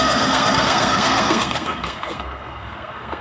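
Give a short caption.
Kubota D950 three-cylinder diesel being turned over by its electric starter.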